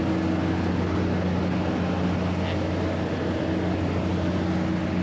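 Steady drone of running machinery: an even rushing noise with a low, constant hum under it.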